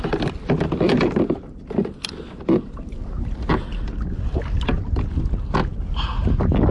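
Water slapping and splashing against a Hobie Revolution 13 kayak's hull in a choppy sea, with a few sharp irregular knocks and wind rumbling on the microphone.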